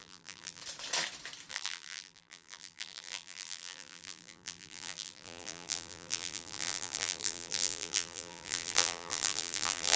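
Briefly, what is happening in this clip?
Feastables Deez Nutz chocolate bar wrapper crinkling and crackling in the hands as it is twisted and pulled at to get it open, in irregular bursts.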